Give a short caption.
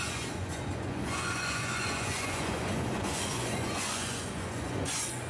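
Canadian Pacific double-stack container train rolling past: a steady rumble of steel wheels on rail, with irregular clicks and clanks from the wheels and cars.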